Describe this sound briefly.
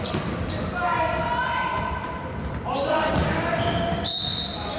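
Basketball being dribbled and bounced on a hardwood gym court, with short knocks throughout, under players' shouts and calls in a large hall.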